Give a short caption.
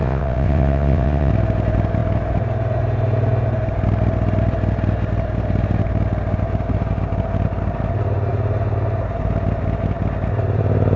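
2016 Triumph T120's 1200 cc parallel-twin engine running steadily at cruising speed.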